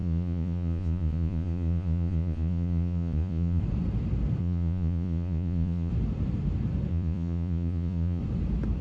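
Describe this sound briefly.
Steady low rumble of jet engines and rushing air, heard from inside an airliner's cabin as it descends on approach to landing.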